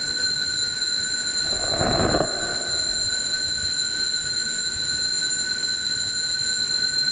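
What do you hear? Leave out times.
Altar bells rung without pause to mark the elevation of the consecrated host: a steady, high ringing that does not fade.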